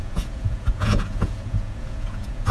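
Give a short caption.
Kitchen knife cutting cauliflower florets on a wooden cutting board.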